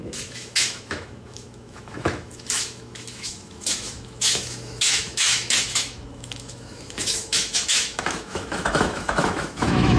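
A string of sharp, irregular clicks and knocks in a small room, over a faint steady hum. Near the end a loud, steady rumble starts suddenly.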